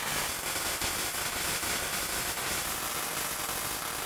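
Electric arc welding on an inside seam of a metal tank: a steady, loud crackling sizzle from the arc as a continuous bead is laid.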